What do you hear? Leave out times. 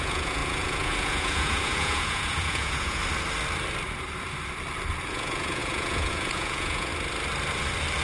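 Go-kart engine running hard through a lap.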